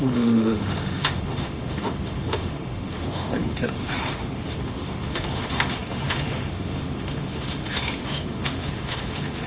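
Scattered light crackles and small taps of transparent plastic heat-shrink covering film being handled and ironed onto a model airplane wing with a covering iron, over a low steady hum.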